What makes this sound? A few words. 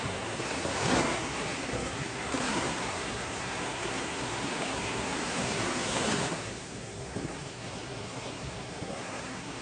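ocean waves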